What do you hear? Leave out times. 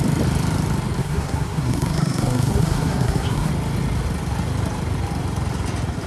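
An engine running steadily at a constant speed, with a few brief knocks.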